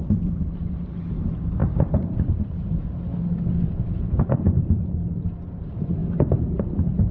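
Aerial fireworks shells bursting across the water, heard as several deep booms, some in quick pairs. Beneath them runs a steady low rumble with a constant hum.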